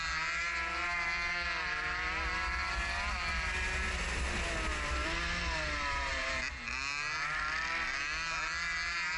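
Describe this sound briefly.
Small 115cc racing motorcycle engine at full race pace, revving up and down several times as the rider accelerates, shifts and backs off through the corners.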